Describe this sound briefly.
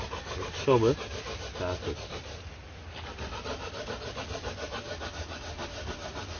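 Coconut being grated by hand on a metal grater: a steady run of rhythmic rasping strokes.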